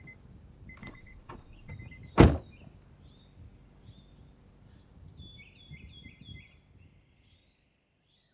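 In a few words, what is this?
car door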